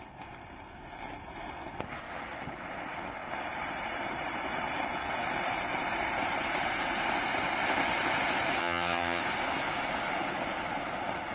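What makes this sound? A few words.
fountain firework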